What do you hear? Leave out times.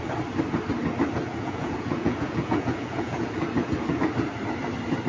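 KRL Commuter Line electric multiple-unit train passing close by: a steady rumble of steel wheels on the rails with rapid, continuous clicking over the rail joints.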